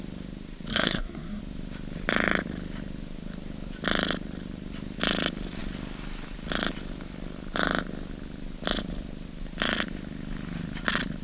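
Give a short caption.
House cat purring.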